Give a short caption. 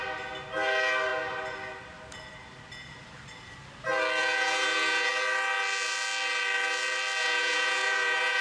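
CSX diesel freight locomotive sounding its multi-note air horn in a series of long blasts with short breaks, the warning for a grade crossing, as the train approaches and rolls past.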